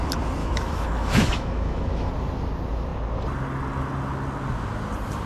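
Steady rumble of road traffic, with a brief whoosh about a second in.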